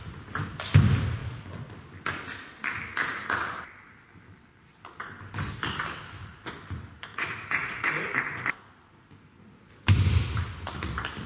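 Table tennis ball being hit back and forth in a rally, sharp clicks off the bats and the table, with a few heavier thuds.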